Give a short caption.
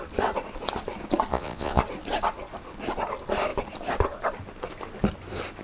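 A Saint Bernard eating cake off a board, with irregular wet chewing and lip-smacking clicks and panting breaths between mouthfuls.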